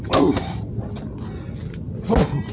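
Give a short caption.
Heavy medicine ball slammed onto the rubber-tiled ground.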